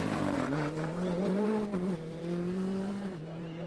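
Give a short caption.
Rally car engine revving hard, its pitch rising and falling through gear changes.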